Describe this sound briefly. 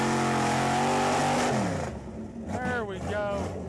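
Lifted mud trucks' engines revving hard at full throttle while ploughing through deep mud.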